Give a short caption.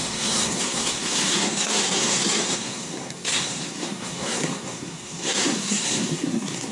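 Unpacking noises.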